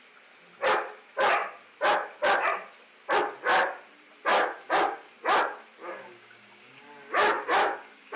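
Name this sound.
dog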